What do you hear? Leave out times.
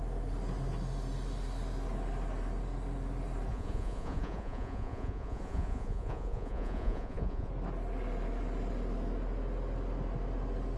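Timber truck's diesel engine running steadily.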